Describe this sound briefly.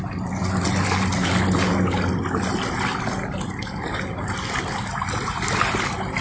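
River water lapping and trickling, with a low steady hum underneath.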